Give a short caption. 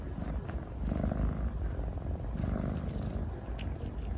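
LaPerm kitten purring faintly, a steady low rumble that swells with each breath, while its nose is touched.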